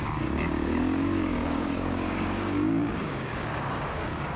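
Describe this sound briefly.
KTM 350 XC-F's single-cylinder four-stroke dirt bike engine being ridden hard, its pitch rising and falling again and again as the throttle is opened and closed.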